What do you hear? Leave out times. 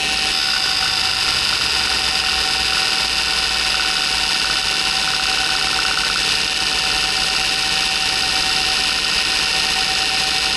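Maxtor 8051A 41 MB 3.5-inch IDE hard drive seeking rapidly and continuously, its head actuator chattering over a steady whine from the spinning platters, whose bearings are poor on this unit.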